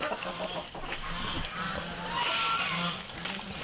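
A chicken clucking, with a louder, rougher call about two and a half seconds in, over the wet clicks and smacks of someone chewing.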